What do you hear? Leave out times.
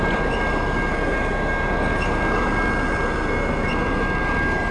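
Freight train's well cars and gondolas rolling past, a steady rumble with clacking of wheels over the rail joints. Steady high tones sound through it the whole time.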